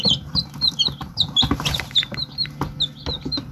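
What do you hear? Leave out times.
Young chicks peeping: many short, high chirps, one after another, with scattered sharp taps of beaks pecking the floor. A faint steady low hum runs underneath.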